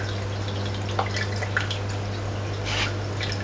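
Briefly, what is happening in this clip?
Aquarium water dripping and trickling in small irregular splashes, over a steady low hum.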